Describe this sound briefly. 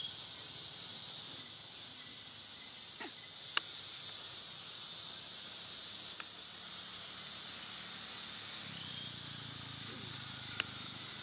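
Steady high-pitched hiss of forest background ambience, with a few faint short chirps and several light clicks.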